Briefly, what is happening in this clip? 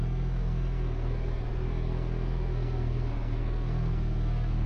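New Holland TT4.65 tractor's diesel engine running steadily under load while pulling a mounted plough through the soil, heard from inside the cab. The engine is held at an even speed on part throttle.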